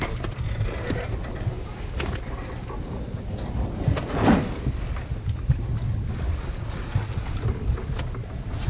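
Wind buffeting the microphone over the steady rush of water along the hull of a sailing yacht under way. There are a few light knocks, and a brief louder whoosh comes about four seconds in.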